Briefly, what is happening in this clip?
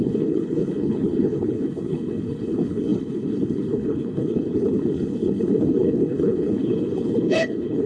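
Wind buffeting the microphone with a steady rumble throughout.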